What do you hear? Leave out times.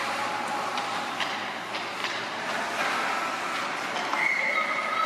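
Ice hockey game sound in a rink: a murmur of voices and brief shouts, with scattered knocks of sticks and puck over a steady hum.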